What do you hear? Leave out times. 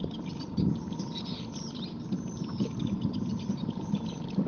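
Birds chirping continuously in many short calls, with scattered low knocks and handling noise.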